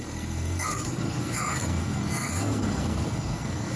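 1986 Dodge D150's 225 slant-six engine running on a freshly installed new-old-stock carburetor, just after a quick start. Its sound swells and eases a few times, as if the throttle is being blipped.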